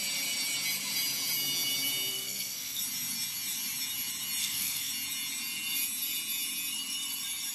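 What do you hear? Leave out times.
Angle grinder with an abrasive disc grinding the welded edge of a steel plate: a steady, high-pitched grinding.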